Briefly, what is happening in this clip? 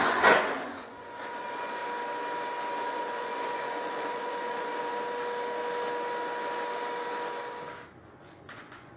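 Cordless drill drilling out aluminium rivets in an aircraft wing spar.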